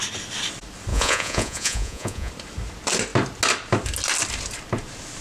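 Slime being tipped out of plastic tubs onto a pile of slime and worked in: squishing and crackling, with a few sharp snaps, the loudest pair about three seconds in.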